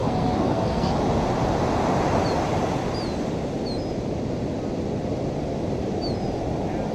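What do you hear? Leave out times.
Ocean surf washing onto a beach: a steady rush that swells and eases, with faint short high chirps scattered through it.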